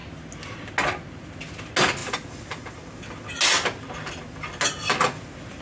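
Kitchen utensil and dishes knocking and clinking: a spoon against a glass measuring cup and plastic bowl, with about seven short, sharp knocks spaced a second or so apart and faint scraping between them.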